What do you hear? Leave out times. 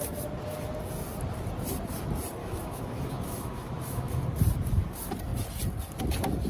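Irregular rubbing and scraping with scattered light clicks and knocks.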